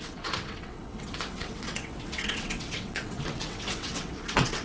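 Scattered light rustles, small clicks and knocks of a person moving about close by, over a low room hum, with one louder knock near the end.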